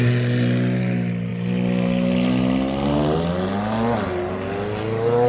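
Supercar engine holding high revs, then accelerating away with its pitch climbing. The pitch drops briefly about four seconds in, climbs again, and cuts off suddenly just before the end.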